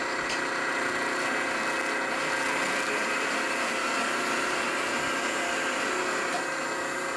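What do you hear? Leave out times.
Milling machine spindle running with an end mill cutting an aluminium casting: a steady machine whine with several fixed tones and the hiss of the cut, with a few sharp ticks.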